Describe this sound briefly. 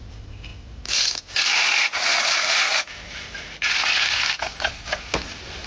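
Cooking sounds from an enamelled cast-iron pot over a charcoal fire.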